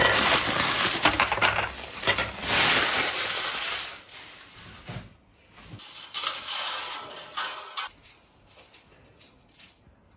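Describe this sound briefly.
Tissue paper and cardboard packing rustling and crinkling as a boxed black metal wire lamp shade is unpacked by hand, with light clinks of the metal parts.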